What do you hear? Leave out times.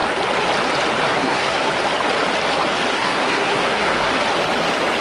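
Shallow rocky stream rushing and splashing over stones in a steady, even wash of water noise.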